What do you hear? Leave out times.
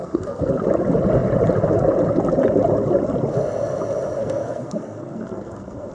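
Underwater recording over a coral reef.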